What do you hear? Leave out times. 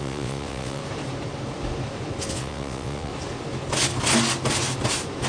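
Scrubbing a stainless steel sink coated in blue cleaning paste: rough scratching and scraping over a steady low hum.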